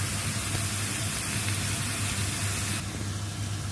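Ground meat and diced bell pepper sizzling in a frying pan with an even hiss. About three seconds in, the hiss drops to the softer sound of a pot of spaghetti boiling. A steady low hum runs underneath throughout.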